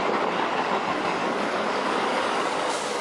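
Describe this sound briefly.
Keio 8000 series electric train arriving at the station.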